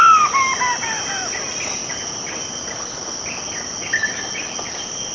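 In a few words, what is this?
frogmouth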